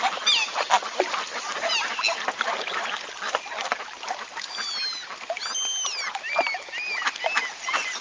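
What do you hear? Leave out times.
Waterfowl calling on the water: a flock of mute swans with their cygnets, among mallards.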